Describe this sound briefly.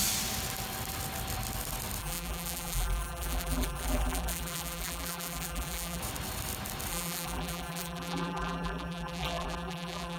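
Construction site noise: the engines of truck-mounted mobile cranes running with a steady hum under a broad hiss, with scattered clicks and knocks.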